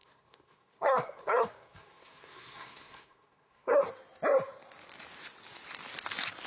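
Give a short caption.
Barak hound barking: a single bark.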